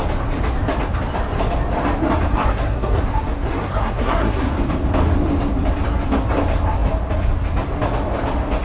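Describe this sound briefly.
Vietnam Railways SE19 passenger train running, heard from aboard a carriage: a steady low rumble of the wheels on the rails, with scattered clacks from the track.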